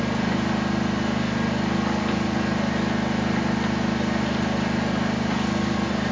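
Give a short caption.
A steady low drone of a motor running at constant speed: several held tones that do not change in pitch, with faint scattered ticks over it.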